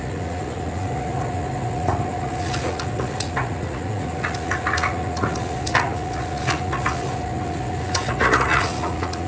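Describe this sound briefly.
Stainless-steel push-down spinning hand whisk clattering and scraping against a glass bowl, with irregular clicks, as instant coffee, sugar and hot water are whipped into dalgona coffee foam. A steady hum runs underneath.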